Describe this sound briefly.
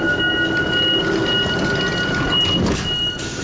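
Commuter train running, heard from inside the passenger car by the doors.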